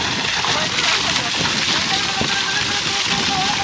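Heavy stream of water gushing from a water pump's outlet pipe, splashing steadily onto a child and into the pooled water below.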